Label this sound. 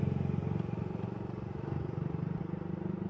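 vehicle engine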